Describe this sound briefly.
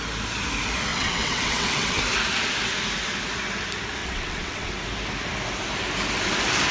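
Cars passing on a wet road, their tyres hissing through the water. The hiss swells and fades several times.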